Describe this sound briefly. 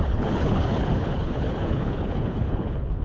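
Loud, steady rush of wind over the onboard camera of a radio-controlled glider in flight, swelling and easing slightly now and then.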